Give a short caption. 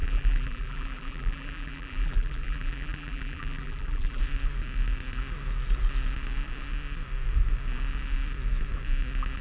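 Wind buffeting the microphone over open water, a heavy, uneven rumble, with a steady low hum and water noise underneath.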